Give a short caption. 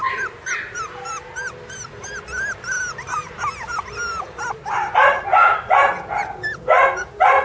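Young Border Collie puppies whimpering in short, high squeaky cries.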